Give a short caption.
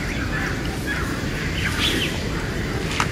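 Small birds chirping, many short quick chirps throughout, over a steady low background rumble.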